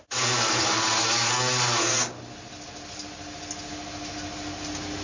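Pneumatic air saw cutting through the steel roof pillar of a 1932 Ford five-window coupe, a loud, steady buzz. About two seconds in it drops to a quieter steady hum.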